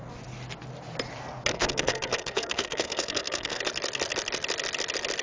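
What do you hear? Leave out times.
Antique Singer Model 12K hand-crank fiddle-base sewing machine running.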